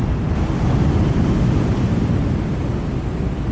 Waterfront Park, Beach at night, The sound of aircraft flying
Zoom H2n MS + XY
Taitung County, Taiwan